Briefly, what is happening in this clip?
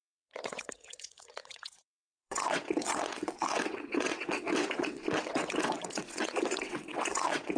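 Food-preparation ASMR foley.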